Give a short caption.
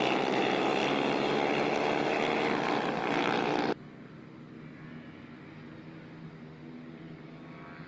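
A pack of 110 cc racing motorcycles running at high revs, their engine notes rising and falling in pitch as they accelerate and pass.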